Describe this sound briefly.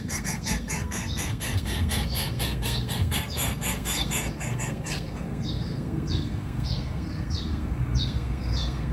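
Coucal and chick at the nest, making a few faint short chirps over a steady low rumble.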